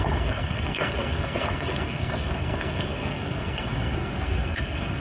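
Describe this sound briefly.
Metal spoon and chopsticks clinking against bowls and a steel soup pot while noodles are served.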